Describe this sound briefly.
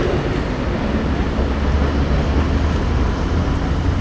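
Outdoor city ambience.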